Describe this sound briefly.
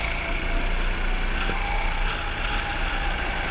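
Go-kart engine heard onboard, running hard around the track, its pitch climbing as the kart speeds up and falling away into the corners, several times over.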